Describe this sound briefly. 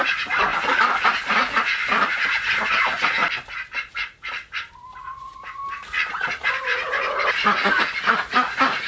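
A flock of domestic ducks quacking and chattering in several loud stretches, with quieter gaps between them.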